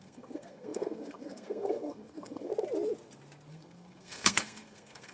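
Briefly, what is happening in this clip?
Pakistani highflyer pigeons cooing over and over in their loft.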